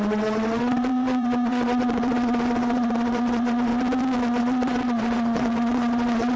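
FPV quadcopter's motors and propellers whining at a steady pitch, rising slightly about half a second in and then holding, very loud as picked up by the onboard camera's microphone.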